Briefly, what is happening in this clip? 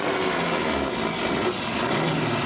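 Mack cabover semi truck's diesel engine running at full throttle while pulling a weight-transfer sled, its note slowly dropping in pitch as it bogs down under the load.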